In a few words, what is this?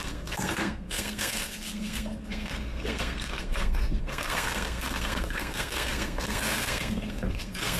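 plastic bag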